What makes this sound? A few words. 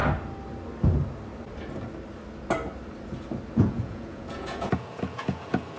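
kitchen knife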